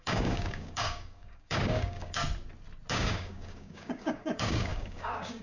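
Repeated heavy hammer blows on steel, about one every second and a half, each with a short metallic ring. They are driving out the seized eccentric bolt of a BMW E36 rear control arm.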